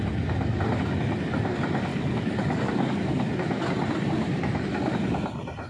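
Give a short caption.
Freight train's covered wagons rolling past close by: a steady heavy rumble of steel wheels on rail, with clickety-clack over the rail joints.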